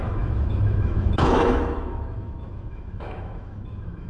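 Sledgehammer striking steel while a truck tire is worked onto its steel rim by hand with a tire lever. One loud ringing metallic clang about one and a half seconds in, then a lighter knock about three seconds in.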